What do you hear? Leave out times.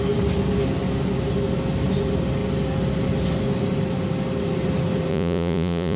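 Inside a VMZ-5298.01 trolleybus under way at steady speed: the electric traction drive's steady hum over tyre and road noise, with a few brief rattles.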